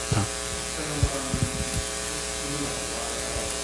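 Steady electrical hum of the room's sound system. Faint, distant speech from someone talking away from the microphone comes through in the first couple of seconds.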